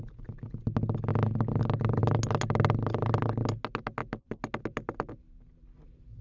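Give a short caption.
Coloured sand being crushed and packed into a glass with a wooden tamper: three long stretches of dense crackling crunch, with runs of sharp, evenly spaced ticks between them.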